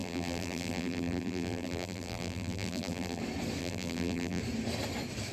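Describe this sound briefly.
LHB passenger coaches of an Indian Railways superfast express passing close by at speed, their wheels clattering steadily and rhythmically on the rails.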